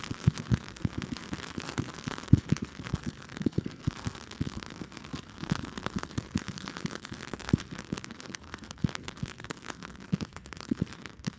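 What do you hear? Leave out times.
Nico 'Light Tunnel' ground firework burning.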